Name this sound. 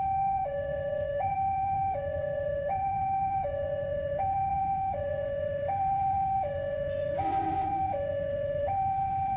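level crossing alarm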